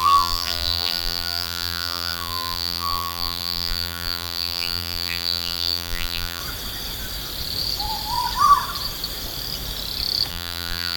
Coomba Park NSW, Australia - Imagine Early Morning
Imagine, Coomba Park. Early morning recording of birds, farm animals and water pump. Recorded on a Zoom H1 stereo recorder.